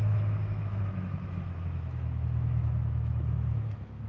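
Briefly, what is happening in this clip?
A motor vehicle passing by.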